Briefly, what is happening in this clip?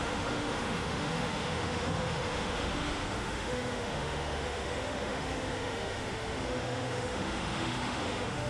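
Semi truck's diesel engine running steadily, heard inside the cab as the truck moves slowly.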